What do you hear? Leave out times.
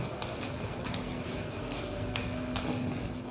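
Footsteps on a tiled floor, a few light taps, over the steady background hum of a covered market hall.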